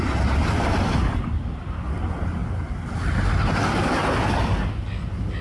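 Small waves washing up on a sandy beach, the surf swelling twice, with wind rumbling on the microphone.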